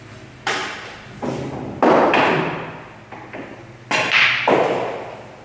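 Pool balls clacking and knocking in a game of pool, a series of sharp hits each followed by a ringing echo in the bare room, with a cluster of them about four seconds in as a shot is played.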